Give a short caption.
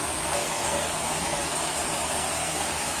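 Steady rain falling, heard as an even, unbroken hiss.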